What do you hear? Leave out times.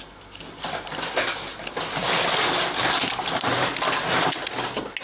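Plastic scraping, rubbing and clicking as a BMW key fob is pressed into its replacement case shell and snapped shut.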